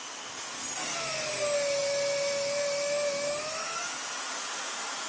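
Electric drill starting up and boring a hole into plywood: its whine drops in pitch about a second in as the bit bites into the wood, rises again around three and a half seconds in as the bit comes free, then the motor is switched off and winds down near the end.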